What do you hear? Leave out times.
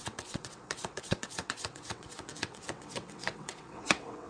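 A tarot deck being shuffled by hand: the cards flick against each other in quick, irregular clicks.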